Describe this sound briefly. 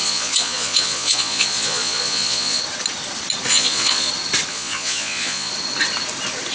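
Scattered sharp clicks and taps of metal as the brass head of a pressure-washer pump is handled and cleaned, with a steady high insect trill behind.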